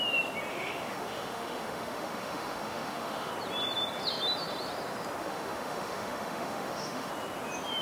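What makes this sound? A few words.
songbird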